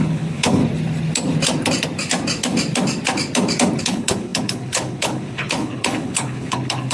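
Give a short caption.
Hammer striking the steel of a truck's leaf-spring assembly.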